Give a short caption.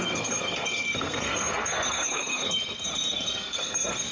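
Strong wind gusting, with metal wind chimes ringing in many short, high tones as the gusts shake them.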